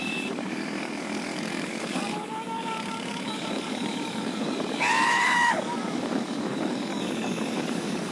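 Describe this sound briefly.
Many motorcycles running together along a road, their engine noise steady.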